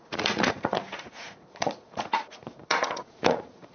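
Leather knife roll being unrolled and flattened on a wooden butcher-block table: a string of rustles, flaps and knocks, about one every half second to second.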